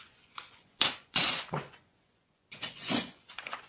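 A metal spoon clinking several times against a stainless steel saucepan of milk as fennel seeds are spooned in, with sharp, ringing clinks.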